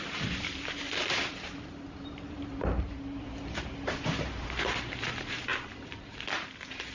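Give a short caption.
Clear plastic shoe bag crinkling and crackling as it is handled and cut open.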